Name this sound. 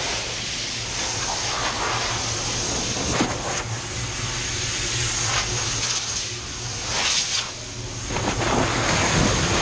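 spray gun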